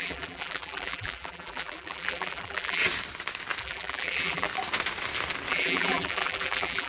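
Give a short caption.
Fire of dry cactus wood and desert brush crackling under a salt-roasting pan, a dense run of small irregular snaps with a few louder swells.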